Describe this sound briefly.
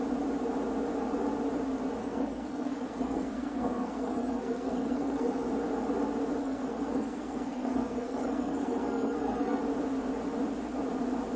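HO scale model electric trains running on a catenary-powered layout: a steady mechanical hum of the locomotive motors and wheels on the rails.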